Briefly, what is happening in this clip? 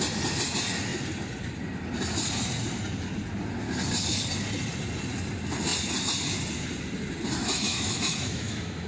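Double-stack intermodal freight train rolling past at close range: a steady low rumble of wheels on rail.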